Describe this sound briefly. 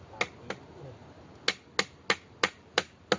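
Hammer blows driving a thick nail into a wooden pole of a shelter frame.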